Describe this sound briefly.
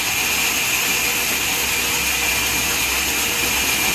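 Sawmill band saw running and cutting mahogany timber, a steady high whine and hiss. Its sound dips and shifts a few times.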